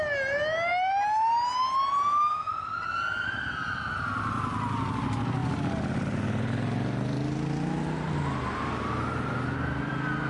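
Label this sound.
police siren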